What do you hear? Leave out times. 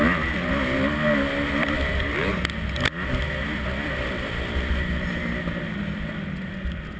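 Onboard sound of a motocross bike's engine being revved hard and backed off again and again through the gears while racing over a dirt track, with wind rush on the microphone and a few sharp thumps.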